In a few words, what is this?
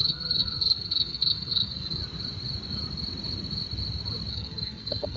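insect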